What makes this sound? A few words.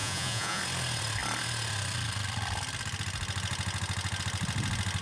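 motorcycle engine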